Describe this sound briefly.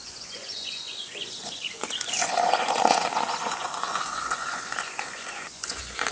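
Light clicks and knocks of metal camp cookware being handled as a stainless steel billy pot is lifted off a small camp stove.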